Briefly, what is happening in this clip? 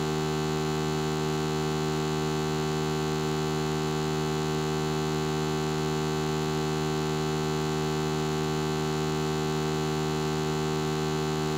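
Steady electrical mains hum: an unchanging low buzzing drone with many overtones.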